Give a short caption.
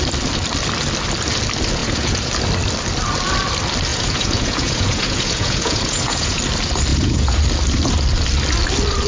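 Chicken pieces deep-frying in a wok of hot oil: a steady bubbling sizzle with fine, continuous crackling.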